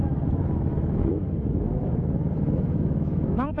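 Kawasaki Ninja H2's supercharged inline-four idling steadily, with a dense low rumble.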